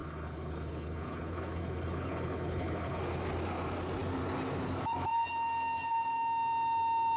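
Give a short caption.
The Botchan Ressha replica locomotive's diesel engine runs steadily as the train moves.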